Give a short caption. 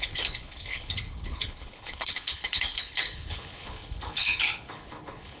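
Steel bars and square steel tubing clinking and clanking against each other as a frame is fitted together by hand, with a pin pushed through holes in the tubing; irregular metal knocks and scrapes.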